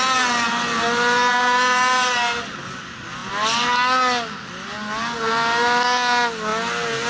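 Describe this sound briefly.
Polaris RMK Khaos 850 snowmobile's two-stroke engine pulling through deep powder.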